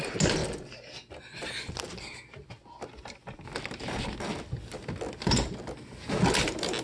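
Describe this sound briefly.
Handling noise.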